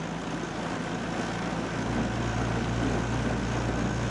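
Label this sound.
outboard motor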